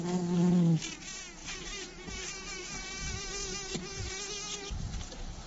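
A flying insect buzzing close to the microphone. The buzz is loud and steady for about a second and a half, then goes on fainter with a wavering pitch until it fades away.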